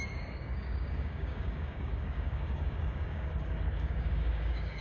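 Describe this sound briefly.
Double-stack intermodal freight cars rolling past on steel rails, with a steady low rumble of wheels and trucks.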